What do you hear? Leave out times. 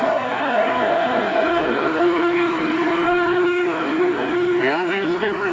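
Two IRL IndyCar V8 engines heard through onboard cameras, screaming at steady high revs on the straight.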